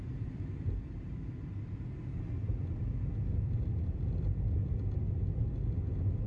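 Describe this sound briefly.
Low, steady road and engine rumble heard inside a moving car's cabin.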